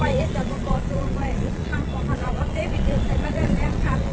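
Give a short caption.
Bus ride noise heard inside the cabin: a dense engine and road rumble.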